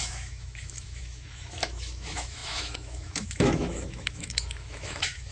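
Small rustles and clicks of very young corgi puppies squirming on carpet over a low steady hum. About three seconds in there is a louder bump from the phone being moved, followed by a short low sound.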